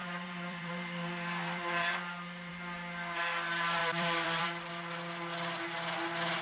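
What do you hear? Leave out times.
Electric orbital sander running against the painted panels of a Land Rover seat box: a steady motor whine, with a rasping hiss that swells and fades as the pad is worked over the surface.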